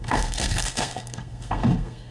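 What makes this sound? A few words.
card pack wrapper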